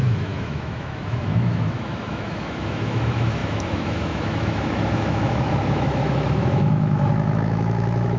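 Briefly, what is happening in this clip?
Dodge Viper V10 running at low revs with a steady rumble as it pulls away slowly, the pitch dropping as it passes.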